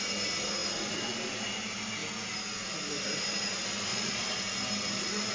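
Home-built quadcopter's four electric motors and propellers hovering: a steady whine with several held pitches over an even rush of propeller wash.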